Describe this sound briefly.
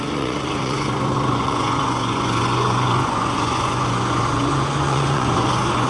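Stuart light tank driving past, its engine running steadily under a rough clatter from the tracks.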